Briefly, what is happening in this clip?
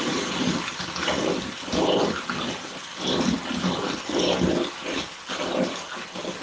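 Hands rubbing and pressing a cardboard panel down onto a hot-glued cardboard box.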